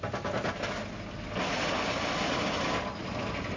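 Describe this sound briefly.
Excavator engine humming steadily.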